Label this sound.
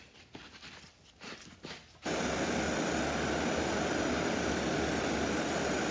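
powder coating gun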